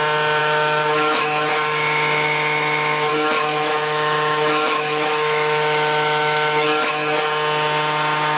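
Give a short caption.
CNC flatbed cutting machine running as its tool head cuts a vinyl coil mat: a steady whine of several tones, some of the higher tones coming and going as the head changes direction.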